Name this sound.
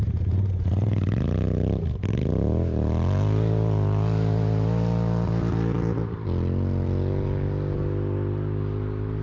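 engine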